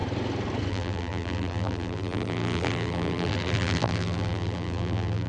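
Motorcycle engine running steadily while riding, with wind rushing past; the engine note drops a little just past halfway.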